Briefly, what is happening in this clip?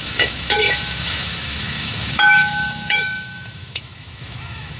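Sliced onions and green chillies sizzling in oil in a shallow metal pan while a steel ladle stirs them.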